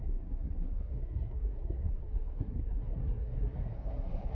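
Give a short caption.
Wind rumbling on the microphone of a car driving through city streets, with steady road noise.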